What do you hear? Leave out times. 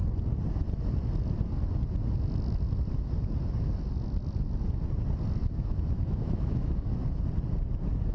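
Steady low rumble of wind rushing over the microphone of a camera mounted on a hang glider in flight.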